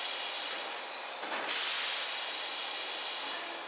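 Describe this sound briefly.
Nagoya subway 2000-series train's doors opening during the pre-service check.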